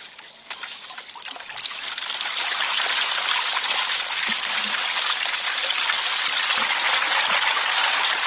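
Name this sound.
eels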